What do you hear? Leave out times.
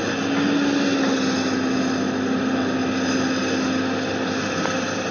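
John Deere 330C LC excavator's diesel engine running steadily under working load, its pitch rising and dipping slightly as the machine digs and swings.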